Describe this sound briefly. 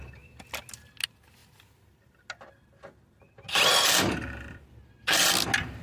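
Cordless power tool running in short bursts on the 13 mm bolt of the horn mounting bracket.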